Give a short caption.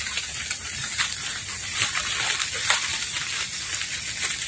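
Footsteps walking through grass and low undergrowth, with irregular soft rustles and knocks, over a steady high hiss.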